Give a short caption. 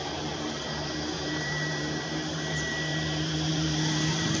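CFM LEAP-1A turbofan engine of an Airbus A320neo running, a steady rushing drone with a low hum.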